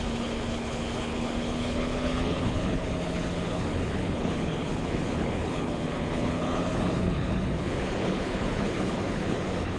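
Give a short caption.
Triumph Tiger 1050's three-cylinder engine running at speed through a series of bends, its pitch repeatedly rising and falling, under a heavy rush of wind on the microphone.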